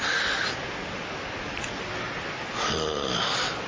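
A man breathing audibly into the microphone during a pause in his speech. There is a short breath about half a second in, then a longer, throaty breath with a low buzz to it around three seconds in.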